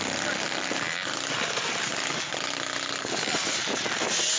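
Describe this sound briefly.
Quad bike engines running.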